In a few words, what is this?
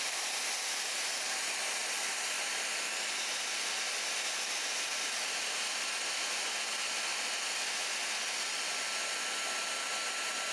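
hair dryer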